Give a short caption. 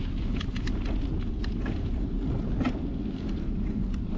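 Steady wind rumble on a mountain biker's GoPro microphone, mixed with the noise of tyres rolling on a dirt trail. Scattered clicks and rattles come from the bike going over stones and roots.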